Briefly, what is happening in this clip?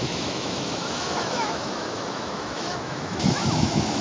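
Ocean surf washing onto a sandy beach, a steady rush of noise, with wind gusting on the microphone.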